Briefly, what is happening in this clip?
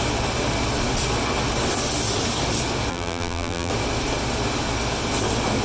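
Blue painter's tape being peeled off cardboard masking, ripping and crackling in several pulls.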